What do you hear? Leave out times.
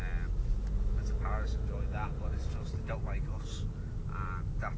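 Steady low rumble of a taxi's engine and road noise heard from inside the cabin while driving, with short bits of voice over it.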